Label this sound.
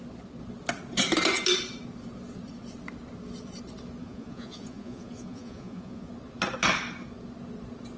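plastic bag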